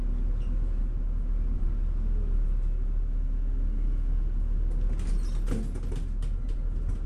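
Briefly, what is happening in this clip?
Hino HU3K city bus heard from inside the cabin while under way: a steady low engine and road rumble.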